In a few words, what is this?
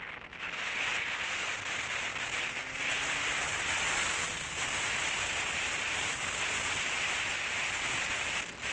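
wind noise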